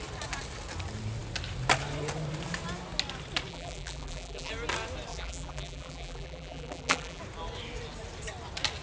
Wanhua, Taipei - Skateboard
A group of young people are skateboarding, Zoom H4n+AKG -C1000s